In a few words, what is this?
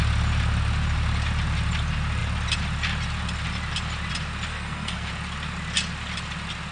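tractor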